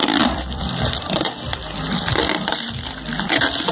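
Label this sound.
plastic film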